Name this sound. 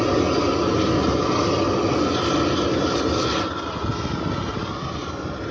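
gas torch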